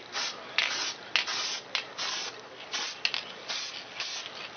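Aerosol spray paint can hissing in a quick series of short bursts, about two or three a second.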